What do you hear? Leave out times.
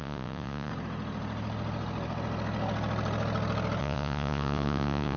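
Land Rover Discovery's engine running at low revs as it crawls up a dirt track, getting louder as it comes close and passes.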